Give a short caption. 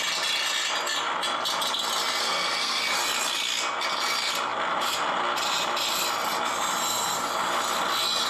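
Small bench grinder running, its abrasive wheel grinding steadily on a piece of steel held against it. The owner says the grinder has a bad motor.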